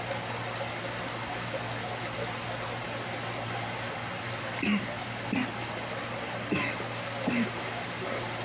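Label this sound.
cough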